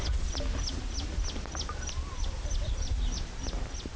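A bird calling faintly and repeatedly, a steady run of short, high chirps that each fall in pitch, about three to four a second.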